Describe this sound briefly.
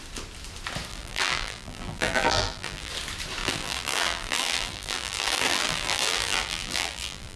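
Packing paper crinkling and rustling in irregular bursts as a small item is unwrapped by hand.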